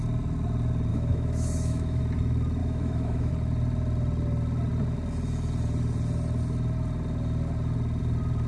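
Mercury outboard motor on the boat's transom running steadily, a low even hum, with a short hiss about one and a half seconds in.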